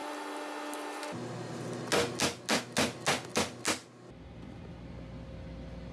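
Metal baking sheet of freshly piped macaron shells rapped down on the work surface seven times in quick succession, about four knocks a second, the step that knocks air bubbles out of the batter before the shells rest.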